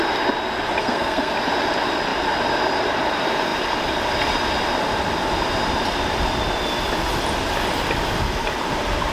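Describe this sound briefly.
Bombardier Flexity Outlook streetcar running along street track, a loud, steady noise mixed with passing road traffic.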